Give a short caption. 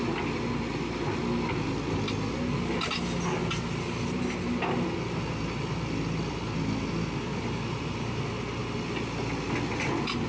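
Caterpillar 320C hydraulic excavators' diesel engines running steadily under digging load, with several sharp metallic clanks from buckets and tracks scattered through.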